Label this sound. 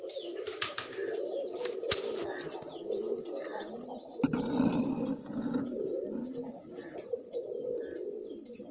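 pigeon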